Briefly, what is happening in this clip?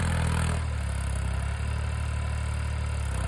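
New Holland 3600-2 tractor's three-cylinder diesel engine running while the tractor does a wheelie stunt, circling on its rear wheels with the front end lifted.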